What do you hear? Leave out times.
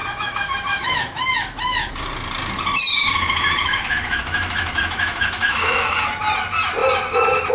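Roller canaries singing: scattered short chirps.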